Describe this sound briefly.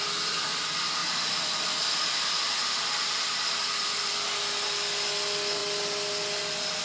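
Electric disc mill grinding dry corn kernels into flour: a loud, steady motor hum with constant whining tones over the rush of the grinding.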